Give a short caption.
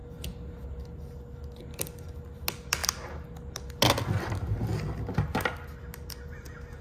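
Blue PVC shrink wrap being cut and torn off an 18650 lithium-ion battery pack. Scattered clicks and crackles come first.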